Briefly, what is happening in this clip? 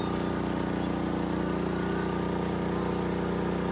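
Steady low hum of a motor running.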